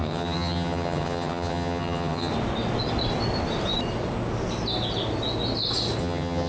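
Small birds chirping in short, high calls, most densely about five to six seconds in, over a steady low hum.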